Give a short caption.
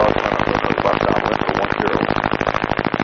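Piper Cherokee's piston engine and propeller running at taxi power, heard loud and steady through the headset boom microphone.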